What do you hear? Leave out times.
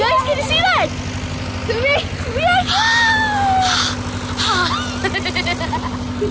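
Girls shrieking and laughing excitedly.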